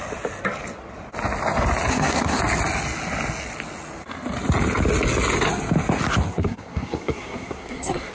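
Mountain bike riding down a rough dirt trail: tyres rolling over soil and roots, with rattling knocks from the bike over the bumps.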